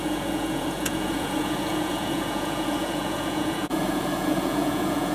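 Kitchen exhaust fan over a gas stove running with a steady whirring hum.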